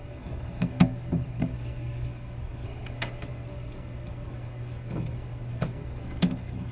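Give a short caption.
Handling noise from a glass terrarium.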